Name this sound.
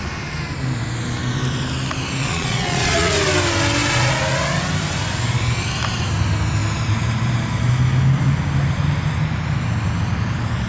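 quadcopter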